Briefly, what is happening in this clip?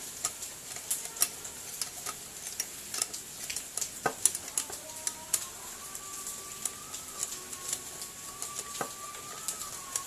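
Light, irregular metallic clicks and taps of bolts being turned by hand and parts handled on the aluminium crankcase of a small four-stroke generator engine.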